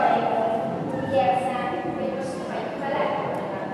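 A girl speaking into a handheld microphone, her voice amplified.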